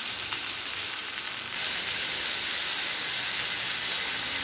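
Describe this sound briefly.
Marinated chicken pieces sizzling steadily in a little oil in a cast-iron kadai.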